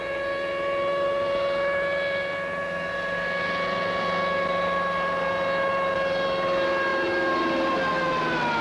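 Piper Super Cub light aircraft flying low overhead: a steady engine and propeller drone that drops in pitch near the end as the plane passes.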